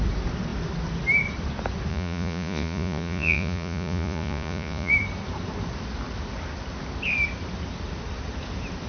Mitterleiten, Aschau im Chiemgau, Deutschland - The Rooster and His Chickens
Der Hahn und seine Hühner. Auf dem Misthaufen an einem viel zu warmen Wintertag. Jedoch lag Schnee …
Und ein Flugzeug zieht am Himmel vorüber.
Bayern, Deutschland, 22 February 2022